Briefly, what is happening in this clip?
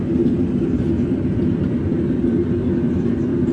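Gas forge burner running steadily, a continuous hum on a few low pitches, with occasional faint metal clinks.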